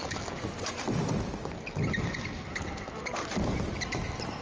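Badminton doubles rally: sharp racket strikes on the shuttlecock, shoes squeaking in short chirps, and heavy footfalls thudding on the court mat, about one thud a second.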